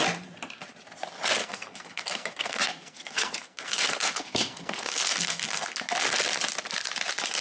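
Pop Mart cardboard blind box handled and opened, then its silver foil pouch crinkling loudly as hands pull it out and tear it open. The crinkling is in short bursts at first and becomes nearly continuous about halfway through.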